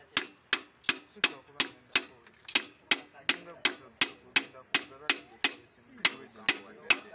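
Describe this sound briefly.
Metal hammer striking the crown of a diesel engine piston set in its cylinder bore.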